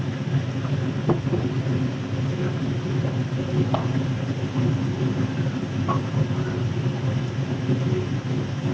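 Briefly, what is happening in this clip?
Tofu frying in a pan of oil until brown, over a steady low mechanical hum.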